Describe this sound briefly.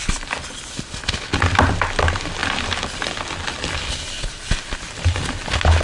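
Soft reformed gym chalk blocks topped with charcoal powder and glitter being crushed and crumbled by hand.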